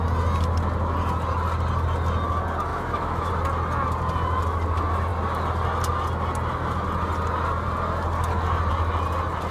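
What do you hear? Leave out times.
A large flock of brown laying hens in a shed, a dense, steady chatter of clucking and calls over a steady low hum, with scattered sharp ticks.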